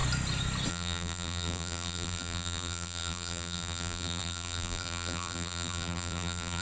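Horse-drawn cart rolling along a paved street: a steady rattle and clatter from the wheels and carriage over a low rumble.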